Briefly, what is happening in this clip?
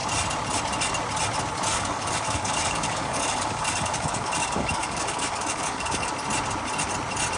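A 1960 Ford truck's carbureted engine idling steadily, heard close up in the open engine bay.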